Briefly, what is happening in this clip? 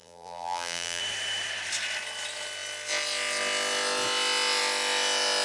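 Radial arm saw's electric motor and blade running with a steady hum.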